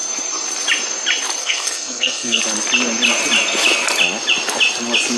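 Forest ambience: a steady high-pitched insect whine. From about a second in, a rapid run of short, falling chirps joins it, about three a second, with a single sharp click midway.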